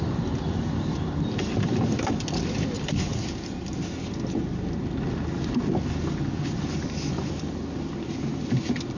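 A Vauxhall hatchback's engine and road noise as a steady low hum inside the cabin while driving, with a few light clicks and jingles from the keys dangling from the ignition.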